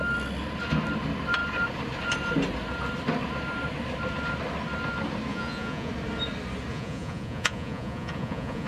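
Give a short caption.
Heavy earthmoving machinery running.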